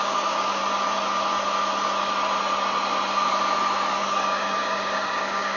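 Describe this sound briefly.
Paint-stripper heat gun blowing hot air onto heat-shrink tubing, a steady fan whir with a constant hum.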